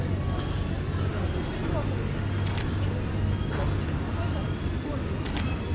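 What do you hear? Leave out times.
Busy outdoor city ambience: a steady low rumble with people talking in the background and a few sharp clicks scattered through it.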